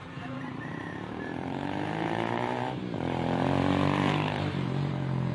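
A motor vehicle engine speeding up, its pitch rising, breaking off briefly about two and a half seconds in, then rising again. It is loudest just past the middle and eases off after.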